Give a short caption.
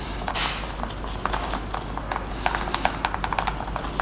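Marker pen scribbling on a 3D-printed plastic part as an area is coloured in.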